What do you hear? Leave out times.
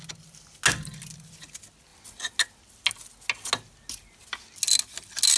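Hand socket ratchet clicking as a bolt is wound out.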